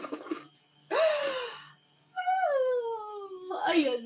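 A few light clicks and rustles as a handbag's strap clip is fastened. Then a woman's breathy gasp-like exclamation, followed by a long wordless 'ooh' that falls steadily in pitch, in excitement over the new bag.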